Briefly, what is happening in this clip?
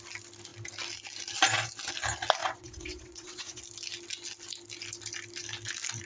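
Plastic biscuit wrappers crinkling as chocolate cream biscuits are emptied by hand into a stainless steel bowl.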